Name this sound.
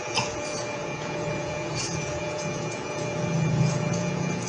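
screwdriver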